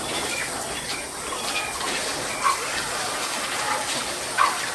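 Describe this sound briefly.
Many caged quail chirping and calling in short notes, with a few light clicks and rattles from the wire cages.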